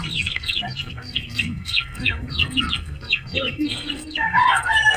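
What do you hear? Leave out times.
Chickens calling nearby: a rapid, continuous run of high peeps.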